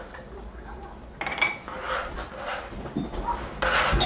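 Kitchen handling noises: rustling and scraping as shredded carrot is piled onto a cloth kitchen towel, with a few soft clinks of utensils or dishes. Irregular, with louder bits about one and a half seconds in and near the end.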